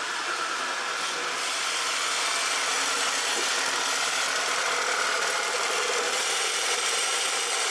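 A 2.0-litre turbocharged four-cylinder engine idling roughly. It is misfiring on cylinders 1 and 3 because rocker arms have fallen off in the valvetrain. The sound grows louder over the first few seconds, then holds steady.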